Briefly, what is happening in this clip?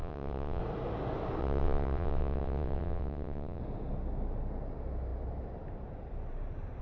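Street traffic: a car drives past.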